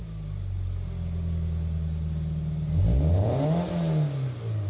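Flat-four boxer engine of an FR-S/BRZ/GT86 running through an Invidia N2 cat-back exhaust. It idles steadily, then is revved once about three seconds in, the pitch rising and falling back to idle over about two seconds.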